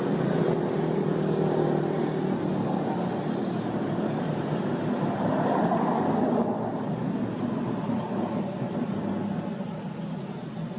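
A motor engine running steadily, loudest about five and a half seconds in and then easing off.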